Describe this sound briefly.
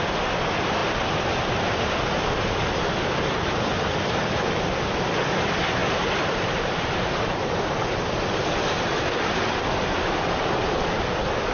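Steady rushing noise like ocean surf, swelling slightly now and then.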